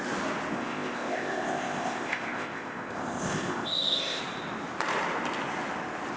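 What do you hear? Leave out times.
Ice hockey skates scraping and carving on rink ice, with distant players' voices in the hall's reverberant ambience.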